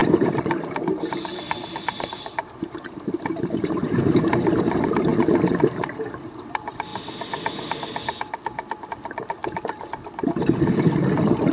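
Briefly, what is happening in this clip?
Scuba diver breathing through a regulator underwater: a short hiss on each inhale.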